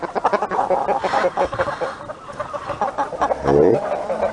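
A flock of chickens, largely rescued roosters, clucking and calling while waiting to be fed. One louder call rises in pitch near the end.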